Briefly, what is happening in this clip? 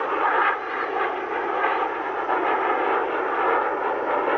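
Jet noise from the Grumman X-29's single General Electric F404 turbofan as the aircraft passes close and climbs away, its tone sweeping as it goes.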